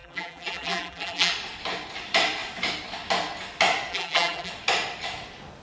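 Shop engine hoist's hydraulic jack being pumped by its handle: a steady run of metallic clacks, two to three a second, each ringing briefly.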